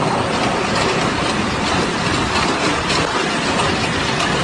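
Hail pelting down: a loud, dense clatter of many hailstones striking the ground.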